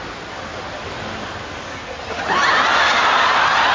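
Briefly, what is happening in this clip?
Low pool-water sloshing.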